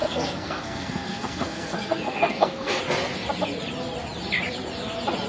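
Roosters clucking softly in short scattered notes, with a couple of brief higher calls that slide down in pitch.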